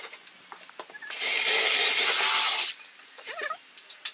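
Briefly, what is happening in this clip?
Cordless drill boring holes through a wooden board in four short runs, with handling clicks between them.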